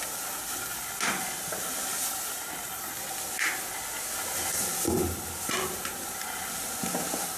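Four sharp clicks or knocks at uneven gaps, then a few fainter ones near the end, each with a short echo off concrete walls, over a low hiss.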